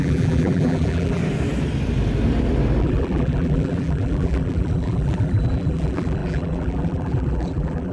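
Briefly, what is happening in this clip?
Road traffic going by.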